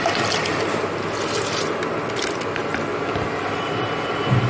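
Washed basmati rice being tipped from a bowl into a pot of boiling water, over a steady hiss from the boil, with a few faint clicks.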